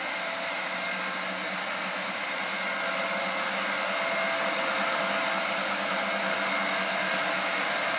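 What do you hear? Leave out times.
Hurco Hawk 5 CNC knee mill running its warm-up cycle, the spindle turning.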